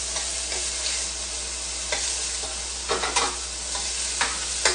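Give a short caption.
Chopped onions sizzling in avocado oil in a stainless steel pan, being sautéed until translucent, while a spoon stirs them with frequent scrapes and taps against the pan.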